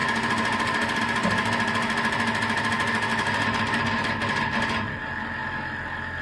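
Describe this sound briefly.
Acoustic guitar mechanically agitated: a dense buzzing rattle over steady ringing tones from the body and strings.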